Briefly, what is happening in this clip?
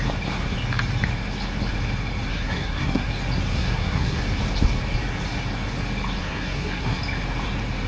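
Steady low hum of the camera's audio, with fleece blanket rustling close to the microphone and a few soft bumps as the blanket is handled.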